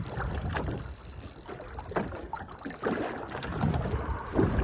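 Water slapping and lapping against the hull of a small fishing boat in irregular splashes, louder in the second half, with wind buffeting the microphone.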